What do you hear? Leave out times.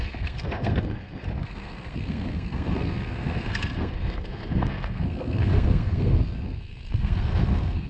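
Mountain bike ridden fast down a dirt trail: wind rumbling on the camera microphone over the tyres rolling on dirt, with frequent short rattles and knocks from the bike over bumps.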